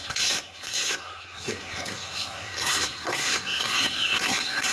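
A hand rubbing and smearing Fevicol adhesive over the metal inner wall of a deep freezer cabinet, across its copper cooling pipes: irregular short scraping strokes.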